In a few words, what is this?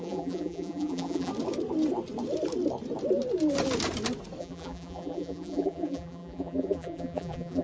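pigeon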